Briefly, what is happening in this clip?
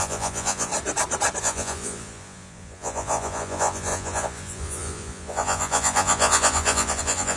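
Pastel pencil scratching across textured pastel paper in rapid, short shading strokes.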